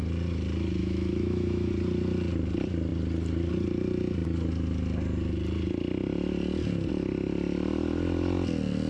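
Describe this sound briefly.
Single-cylinder motorcycle engine being ridden and revved.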